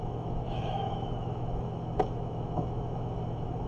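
Steady low hum and rumble of background noise, with a single sharp click about two seconds in.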